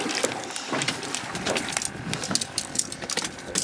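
Clicks and knocks of a plastic fish cooler being handled on a boat deck, over a steady rushing noise.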